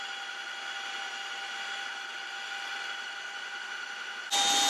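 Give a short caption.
CH-47 Chinook helicopter heard from inside the cabin: steady turbine and transmission whine with several fixed tones over a rushing hiss.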